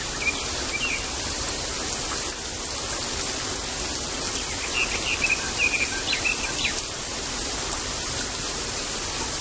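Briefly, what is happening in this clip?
Steady summer rain, an even hiss, with a small bird chirping in short bursts a few times.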